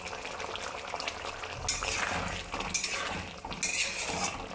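A spatula stirring a simmering curry in a kadai over a steady low sizzle, scraping against the pan several times in the second half.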